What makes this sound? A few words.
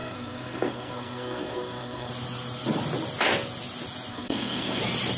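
spray gun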